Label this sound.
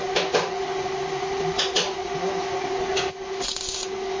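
MIG welder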